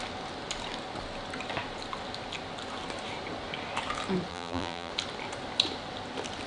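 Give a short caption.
Close-miked chewing and biting of food, with many small crisp clicks and a few short low mouth sounds scattered throughout.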